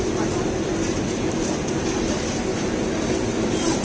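Supermarket background: a steady mechanical hum with faint voices of other shoppers.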